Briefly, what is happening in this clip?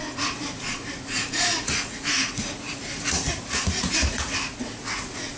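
A crawling baby breathing in quick, heavy huffs, with hands and knees slapping and knocking on a tile floor.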